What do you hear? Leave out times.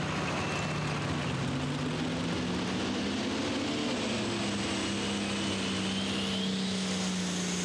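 A limited pro stock pulling tractor's turbocharged diesel engine running flat out down the track at a steady pitch.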